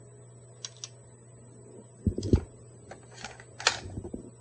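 Clicks and clatter of test leads and alligator clips being handled and clipped onto an IGBT module on an aluminium heatsink, with a couple of heavier knocks a little over two seconds in.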